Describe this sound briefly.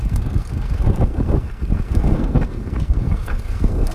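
2016 Santa Cruz Hightower 27.5 Plus mountain bike riding down a rocky dirt singletrack: tyres rolling over loose dirt and rock, with frequent knocks and rattles from the bike over bumps. Wind rumbles on the microphone throughout.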